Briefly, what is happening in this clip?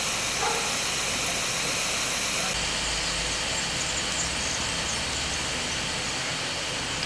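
Steady outdoor background noise, with a few short, faint calls in the distance now and then.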